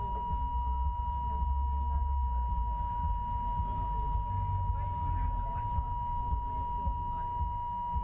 berlin: friedelstraße - the city, the country & me: broken intercom system
the city, the country & me: june 21, 2012
Berlin, Germany, June 2012